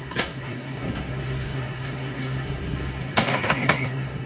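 Light clicks and small rattles of something being handled, with a quick run of clicks about three and a half seconds in, over a steady low hum.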